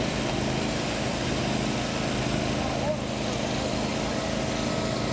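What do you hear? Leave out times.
Small gasoline engines of hydraulic firewood splitters running steadily, with their pitch shifting a couple of times. People talk in the background.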